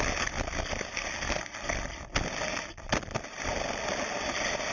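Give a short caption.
Skis running fast through deep powder snow, heard from a camera mounted on the ski: a loud, continuous rush of wind and snow over the microphone with a heavy low rumble. Frequent bumps and brief dips break it up as the ski hits the snow.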